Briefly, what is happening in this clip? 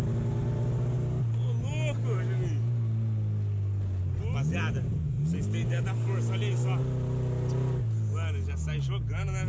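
Chevette's engine heard from inside the cabin while the car is being driven, revving up and dropping back again and again through the gears.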